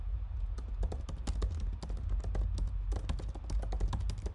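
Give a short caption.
Typing on a computer keyboard.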